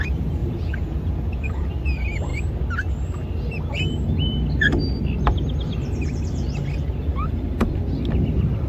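Several songbirds chirping and whistling in short, varied calls, including a quick trill about five and a half seconds in, over a low, steady background noise.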